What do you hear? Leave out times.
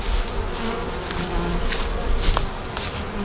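Honey bees buzzing around an open hive, a steady hum that wavers slightly in pitch.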